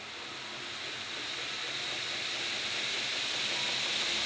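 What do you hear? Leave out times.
2x72 belt grinder with a 2 hp motor on a VFD, started in reverse: a click.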